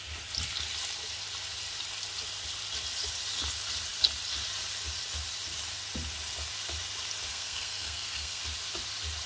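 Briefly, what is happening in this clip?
Chopped onions sizzling in hot oil in a frying pan, a steady hiss, with the small clicks and scrapes of a spatula stirring them.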